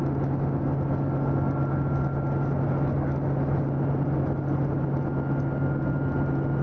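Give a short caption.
Interior of a British Rail Class 158 diesel multiple unit under way: a steady low drone from the underfloor diesel engine and running gear, with a faint high whine that rises slowly in pitch as the train gathers speed.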